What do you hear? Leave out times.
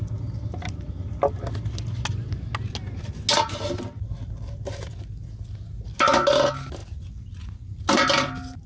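Plastic bottles knocking against a large aluminium pot.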